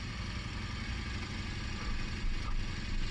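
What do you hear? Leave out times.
Motorcycle engine idling low, with a few short throttle blips. After an abrupt cut it is riding at highway speed: heavy wind rush over the camera, with the engine's steady cruising tone beneath.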